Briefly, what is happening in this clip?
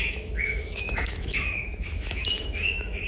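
Small birds chirping continuously in a dense run of short, quick notes, with a few light clicks mixed in.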